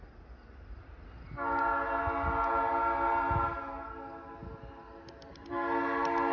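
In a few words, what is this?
train horn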